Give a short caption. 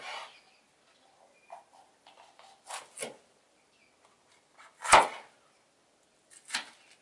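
Kitchen knife striking a wooden cutting board as vegetables are sliced.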